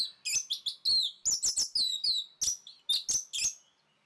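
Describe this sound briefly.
Orange-headed thrush (anis merah) singing in loud bursts of rapid, varied high notes.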